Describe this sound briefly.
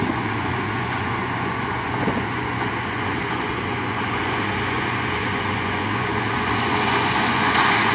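A sugarcane harvester and a cane truck run side by side as the harvester cuts and loads cane.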